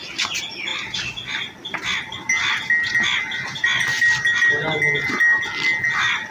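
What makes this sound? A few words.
livestock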